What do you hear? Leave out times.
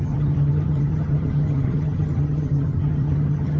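Steady low road and engine rumble heard from inside a car's cabin while it cruises along a highway.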